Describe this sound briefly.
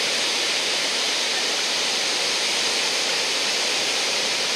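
Ocean surf breaking and washing up the beach: a steady, even hiss with no single wave standing out.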